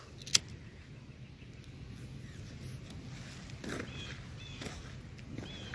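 A single sharp click of a disposable lighter being struck, as a joint is lit. In the second half a bird calls a few short, falling notes.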